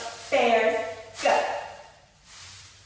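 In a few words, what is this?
cheer chant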